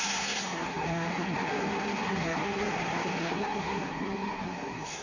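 HŽ Cargo class 1141 electric locomotive running close by, a loud steady mechanical hum from its motors and cooling equipment, with a brief high hiss at the start and another about four and a half seconds in.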